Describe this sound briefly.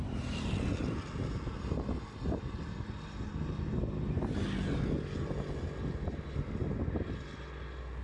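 Wind buffeting the microphone over the rumble of road traffic.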